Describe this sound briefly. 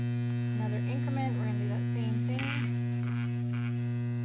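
Dental lab vibrator running with a steady low buzz, shaking freshly poured dental stone in an alginate impression so that air bubbles rise out of it.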